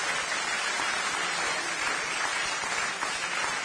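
Theatre audience applauding, a steady dense clapping at the end of a stand-up comedy set.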